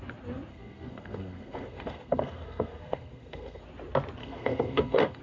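Irregular clicks, knocks and rustles from handling the opened plastic housing, circuit board and wiring of a Bluetooth speaker, with the loudest knocks near the end.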